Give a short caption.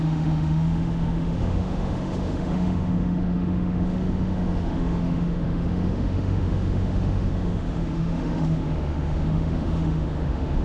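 Car driving.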